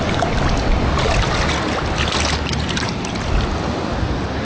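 A pompano being dunked and rinsed in a bucket of water: short splashes and sloshing, mostly in the middle of the clip, over steady surf and wind on the microphone.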